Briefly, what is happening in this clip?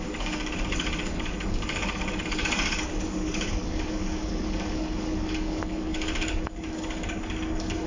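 Optare Solo bus on the move, heard from inside the saloon.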